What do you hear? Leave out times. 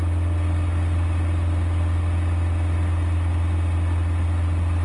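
Cessna 172's piston engine and propeller in flight, a loud steady drone with a strong low hum, heard from inside the cabin.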